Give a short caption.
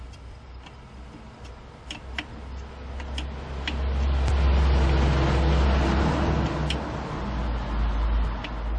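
A motor vehicle passing by.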